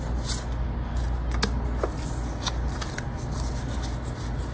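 Pokémon trading cards being slid and flicked one by one through the hands, a run of small dry clicks and snaps over a steady low hum.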